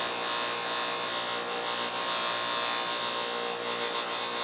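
Bench grinder running with a metal brake caliper piston held against its spinning wheel. A steady grinding hiss sits over the motor's hum as pitting is cleaned off the piston.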